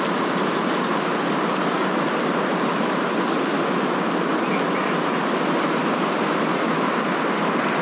Spa Park, Jelenia Góra, Poland - (890) Windy park atmosphere
Recording of a spa park atmosphere on a windy day with clearly hearable tree branches squeaking.
Quality isn't best due to the weather conditions...
Recorded with an Olympus LS-P4.
województwo dolnośląskie, Polska